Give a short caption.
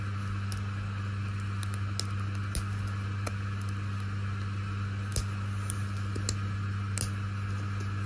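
Fingernails clicking and scraping on the plastic wrapper of a surprise ball.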